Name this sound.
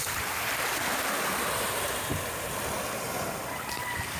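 waves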